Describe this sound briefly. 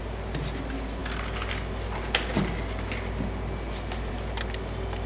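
Hands handling a leather high-top sneaker and its laces: light rustles and small clicks.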